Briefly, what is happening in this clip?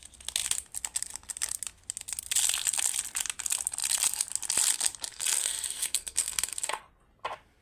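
Clear cellophane and plastic lollipop wrappers crinkling under fingers as they are handled and unwrapped.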